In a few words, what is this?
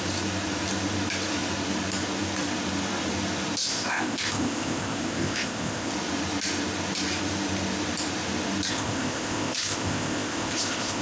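spoon and pot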